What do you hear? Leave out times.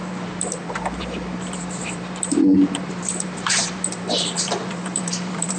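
Scattered computer keyboard key presses and mouse clicks, irregular and light, over a steady low electrical hum.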